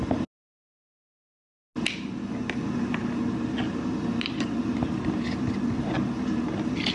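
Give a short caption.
A spatula scraping guacamole into a glass jar, with a few sharp taps.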